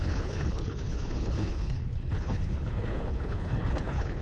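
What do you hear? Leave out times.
Wind buffeting the microphone during a fast mountain-bike descent: a steady rush and rumble, with scattered clicks and knocks from tyres on dirt and stones and the bike rattling.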